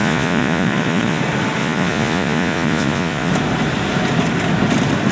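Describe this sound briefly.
Steady road noise inside a moving car: tyres hissing on wet pavement over the running engine.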